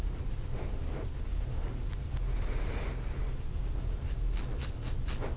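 Fingernails scratching a dandruff-flaked scalp through short, dense coily hair: a dry, scratchy rasping in irregular repeated strokes, over a steady low rumble.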